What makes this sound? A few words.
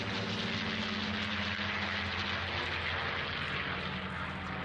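propeller airplane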